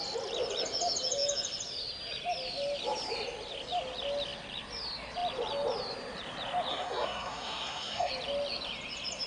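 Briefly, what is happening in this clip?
Morning chorus of many songbirds chirping and singing at once.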